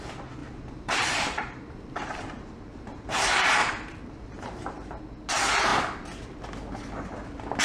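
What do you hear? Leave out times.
Folding knife blade slicing through a sheet of paper in about a dozen separate strokes, each a short papery rasp, some quick and some drawn out.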